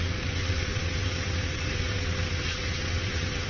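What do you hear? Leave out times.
Sandblast gun in a media blasting cabinet hissing steadily as it strips paint from a metal part, with brief breaks in the hiss.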